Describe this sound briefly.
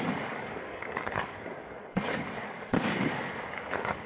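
Aerial fireworks display: a barrage of shells bursting.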